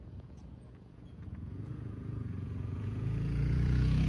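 A motor vehicle's engine drawing closer, getting steadily louder over a few seconds.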